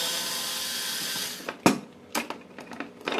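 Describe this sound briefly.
Cordless drill-driver backing out two small screws.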